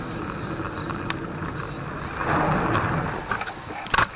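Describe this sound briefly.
A car running, a steady hum and rush of vehicle noise.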